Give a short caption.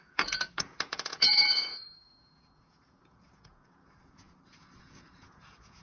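Sharp, irregular metallic clicks and clinks of a wrench and 17 mm hex bit on a Vanagon transmission's fill plug as it is loosened.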